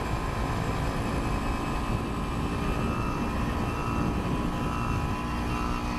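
Small 49cc motorized-bicycle engine running under way, a steady buzz over heavy low road and wind rumble, its pitch rising a little about two and a half seconds in and holding.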